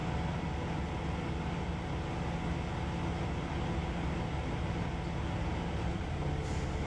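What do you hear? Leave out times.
Interior sound of a Dennis Dragon double-decker bus: its diesel engine and transmission running steadily.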